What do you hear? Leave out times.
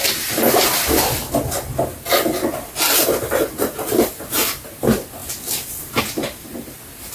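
Folded plastic sheeting being handled and pressed into a cardboard box: irregular rustling and crinkling with a few sharper knocks.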